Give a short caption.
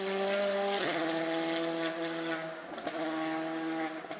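Rally car passing at speed on a special stage.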